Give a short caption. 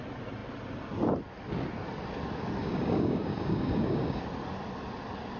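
Steady low rumble inside a car's cabin, with the engine running.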